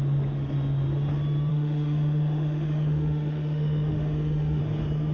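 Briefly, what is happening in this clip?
Kawasaki Ultra 300X jet ski's supercharged four-cylinder engine running at speed over rushing water and wind.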